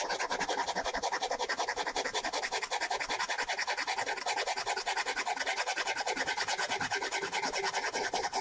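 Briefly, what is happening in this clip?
Ballpoint pen scratching across paper in rapid back-and-forth hatching strokes.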